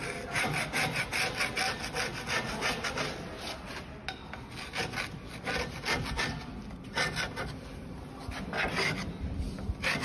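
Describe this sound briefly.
Rapid back-and-forth hand scrubbing along the grooves of a Bühler roller mill's fluted roll, cleaning off caked residue.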